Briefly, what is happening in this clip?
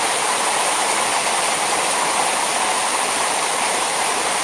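Heavy rain falling in a steady downpour onto a mesh shade net and a parked car, with water streaming off the net's edge. The rain is an even, unbroken hiss throughout.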